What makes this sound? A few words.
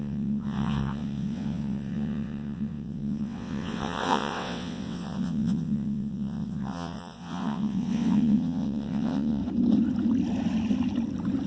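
waves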